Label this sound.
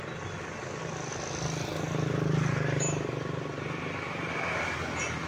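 engine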